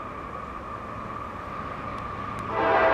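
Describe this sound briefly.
Locomotive air horn sounding a multi-note chord.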